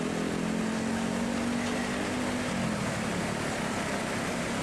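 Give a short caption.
Diesel engines of self-propelled railway track maintenance machines (a tamper and a ballast regulator) running as they roll slowly past.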